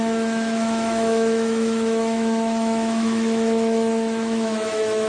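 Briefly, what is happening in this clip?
High-speed five-ply corrugated paperboard production line running: a loud, steady machine hum with one strong low tone and its overtones.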